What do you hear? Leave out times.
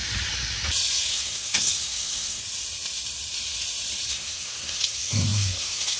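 Food sizzling faintly in a pan on a wood stove.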